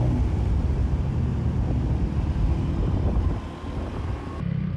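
A motorbike riding through traffic, heard from the pillion seat: a dense rush of wind on the microphone over the low rumble of the engine. It cuts off sharply near the end.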